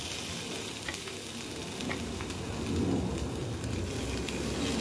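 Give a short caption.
Oil-coated tomato halves sizzling on a hot tawa over a gas flame, with scattered crackling pops.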